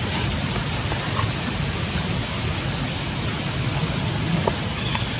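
Steady hiss of outdoor background noise, with a few faint clicks.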